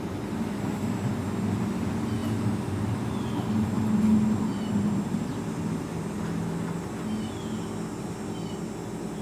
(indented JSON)
{
  "title": "Woodbine Ave, East York, ON, Canada - Blue Jays and a/c.",
  "date": "2018-07-29 08:30:00",
  "description": "Early on a Sunday morning. Blue jay calls with an unfortunate amount of noise from a nearby air conditioning unit.",
  "latitude": "43.69",
  "longitude": "-79.31",
  "altitude": "132",
  "timezone": "America/Toronto"
}